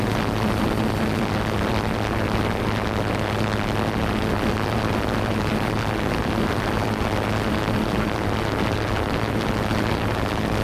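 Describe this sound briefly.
3DR Solo quadcopter's electric motors and propellers humming steadily in flight, with wind noise on the microphone.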